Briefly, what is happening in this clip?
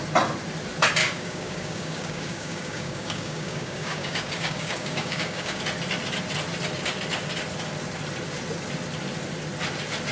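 Food sizzling steadily in a stainless steel frying pan over a gas flame, with scattered sharp clicks and taps through the first two-thirds.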